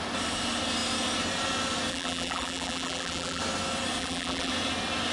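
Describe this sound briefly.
A Daedong DPD350T tilting vibratory sheet pile driver on a hydraulic excavator, running steadily with the excavator's diesel engine while it works a steel sheet pile.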